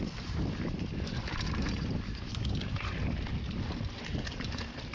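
Hardtail mountain bike with a 100 mm fork riding down rocky dirt singletrack: irregular thuds and rattling clatter as the tyres and rigid frame hit stones and roots, with scattered sharp clicks.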